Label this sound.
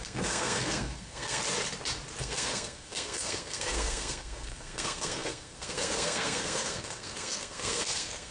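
packet rustling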